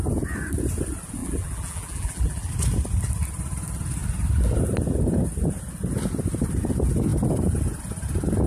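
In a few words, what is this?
wind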